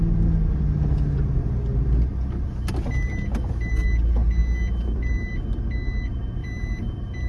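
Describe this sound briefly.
Kei truck engine running while it is driven and manoeuvred into a parking space.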